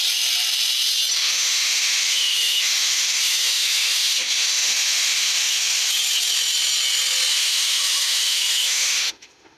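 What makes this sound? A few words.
angle grinder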